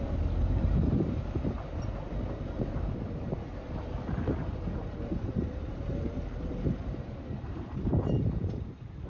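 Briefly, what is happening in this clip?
Dump truck unloading.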